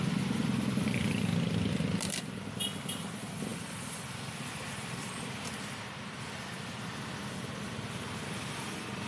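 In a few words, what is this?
vehicle engine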